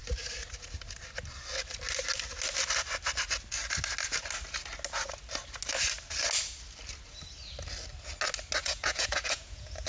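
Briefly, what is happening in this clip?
Knife cutting and scraping through a thin plastic bottle: a quick run of crackling snips and sharp clicks that comes in clusters through most of the stretch.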